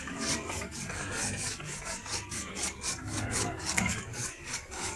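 A paintbrush rubbing along wooden louvered panels in quick, even strokes, about four a second, faintly.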